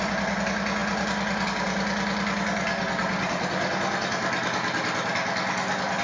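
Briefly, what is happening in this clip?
2006 Suzuki Boulevard C90T's V-twin engine, fitted with aftermarket Cobra exhaust pipes, starting at once and settling into a steady idle.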